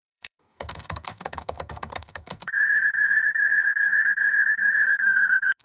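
A click, then a quick run of computer keyboard typing for about two seconds, followed by a steady high-pitched tone held for about three seconds that stops just before two more clicks.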